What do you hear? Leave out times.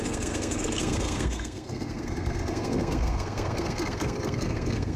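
Dirt bike engine running under load on a trail ride, the revs rising and falling as the throttle is worked.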